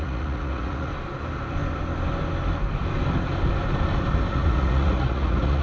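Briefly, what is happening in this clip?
Motorcycle riding: a Bajaj Pulsar 220F's single-cylinder engine running low under a steady rush of wind on the camera. It gradually gets louder.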